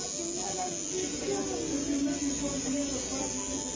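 Electric tattoo machine buzzing steadily with a high, hissy whine while it works on skin, with faint voices murmuring underneath.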